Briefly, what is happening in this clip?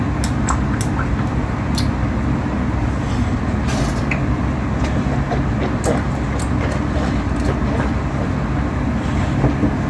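Steady low rumble of background noise, with a few faint clicks scattered through it.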